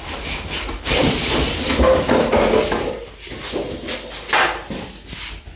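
Large cardboard carton scraping and rubbing as it is lifted up off a tumble dryer, with a short sharp knock about four seconds in.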